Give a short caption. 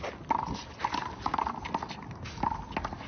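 Rubber handball rally: a string of sharp, irregular smacks as the ball is struck by hand, hits the wall and bounces on the court.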